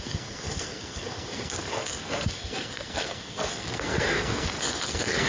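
Dry soil being scraped and sprinkled with a stick and gloved hands over a buried wild dog trap: a run of small scratches, taps and soft rustles, with one sharper tick a little before halfway.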